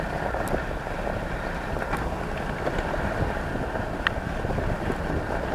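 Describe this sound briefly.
Dog sled runners sliding over a packed snow trail: a steady hiss with wind on the microphone, and a few sharp clicks now and then.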